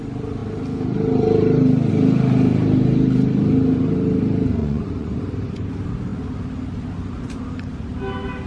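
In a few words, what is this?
motor vehicle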